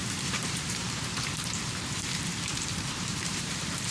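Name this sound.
rain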